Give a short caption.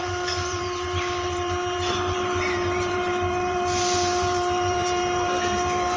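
Indian Railways electric locomotive standing with its pantograph up, giving a steady electrical hum: one pitched tone with its overtones over a low drone.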